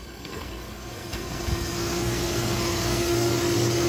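Steady machine hum and hiss from a fish-rearing tank room, with a low drone and a steady mid-pitched tone, growing louder as the door opens onto the tanks.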